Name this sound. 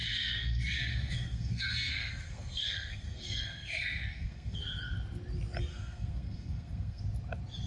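bird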